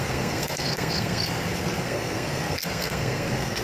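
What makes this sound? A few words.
animal chirp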